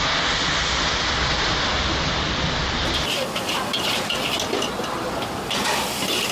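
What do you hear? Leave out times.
Loud sizzling of ingredients in a very hot wok.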